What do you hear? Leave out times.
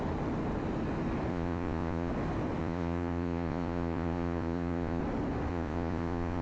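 KTM RC 390 single-cylinder engine pulling at high speed in sixth gear, a steady drone heard from the rider's position with wind rush over it.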